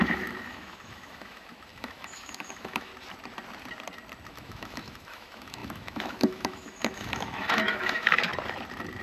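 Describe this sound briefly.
Bicycle rolling over bumpy forest ground, the frame and parts rattling with many sharp clicks.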